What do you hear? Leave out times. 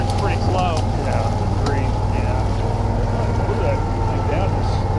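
Engine of a small utility vehicle (a 'gator'-type side-by-side) running steadily while driving along a rough trail, with occasional brief knocks and rattles from the ride.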